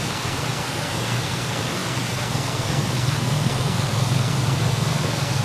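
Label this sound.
ambient noise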